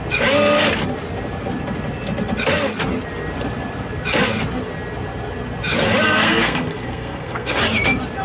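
A fishing boat's machinery drones steadily while crew members give about six short shouted calls, the loudest about half a second in and near the end, as the brailer net of fish is hoisted and emptied into the hold.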